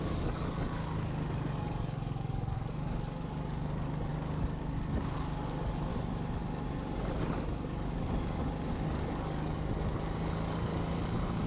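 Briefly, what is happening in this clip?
A vehicle's engine running steadily under a heavy rumble of road and wind noise, as heard from a moving vehicle.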